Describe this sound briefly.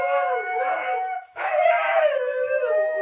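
Siberian huskies howling.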